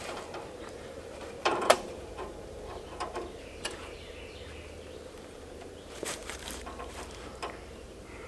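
Steel brace wire on a fence H-brace being twisted tight with a rebar stick: scattered metallic creaks and clicks of the wire and rebar. The loudest is a sharp snap about a quarter of the way in, with another cluster of clicks in the second half.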